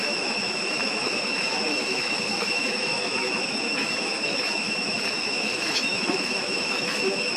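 Insects droning steadily at a constant high pitch, an unbroken background trill.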